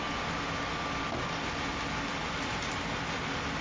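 Steady room air-conditioner noise, with a single sharp knock about a second in as the photobook is handled against the table.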